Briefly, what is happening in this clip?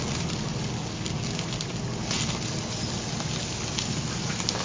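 Wood fire burning in a grill box, crackling steadily with a few sharp pops of spitting wood, and sausages sizzling on the grate above it.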